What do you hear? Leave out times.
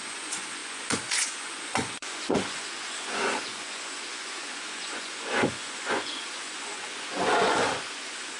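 Hand work on wood.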